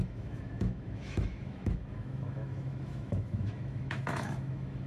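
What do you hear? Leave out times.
Rubber mallet striking a cheese knife set on a whole Parmigiano Reggiano wheel.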